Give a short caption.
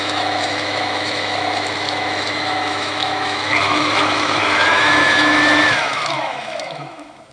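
KitchenAid 5KPM5 stand mixer's motor and gearbox on a test run after a new gear was fitted: a steady hum and whine.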